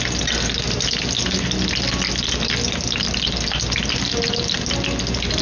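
Egg-battered dongeurangttaeng (thick Korean meat patties) frying in oil on a flat iron griddle: a steady, dense crackling sizzle that sounds like rain.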